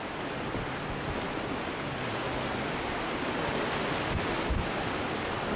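Whitewater river rapids rushing around an inflatable raft, a steady noise of fast water that grows a little louder toward the end. Two brief low thumps come about four seconds in.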